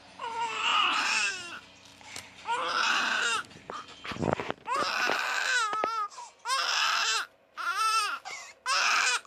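Newborn baby crying, a few drawn-out cries at first, then short wails about one a second toward the end. A brief low bump of handling noise comes about four seconds in.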